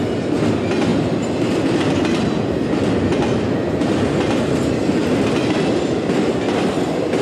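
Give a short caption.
CSX intermodal freight train's container and trailer cars rolling past at track side: a steady, loud rumble of steel wheels on rail with a clickety-clack over the rail joints.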